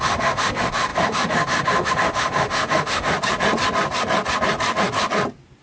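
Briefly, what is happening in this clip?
Hand saw cutting through a thick green bamboo pole in quick, even back-and-forth strokes.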